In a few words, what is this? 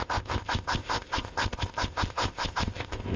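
airsoft gun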